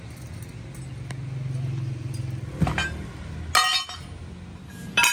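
Cut steel plate pieces being dropped onto a pile of steel offcuts, three sharp metallic clanks with a ringing tail, over a low hum.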